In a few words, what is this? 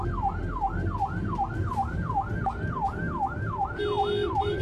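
ambulance siren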